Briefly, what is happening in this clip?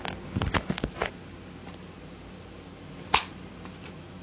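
Plastic DVD case handled: a series of sharp clicks and snaps as the case is opened and the disc is pressed off its centre hub.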